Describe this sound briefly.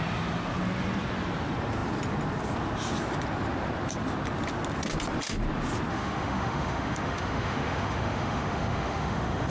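Steady background noise with a low engine hum, broken by a few sharp clicks and knocks.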